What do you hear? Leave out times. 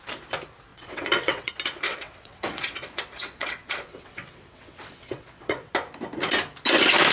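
A steel mower blade and its bolt clinking against a mower-deck spindle as the blade is fitted.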